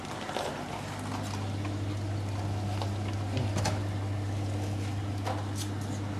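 Scissors cutting open a plastic fish bag, followed by scattered clicks and knocks of handling in a styrofoam box, over a steady low hum that starts about a second in.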